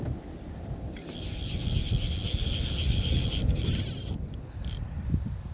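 Fly reel drag buzzing as line strips off the spinning spool to a running fish, for about two and a half seconds. A shorter burst and two brief clicks follow, under a low rumble of wind and handling.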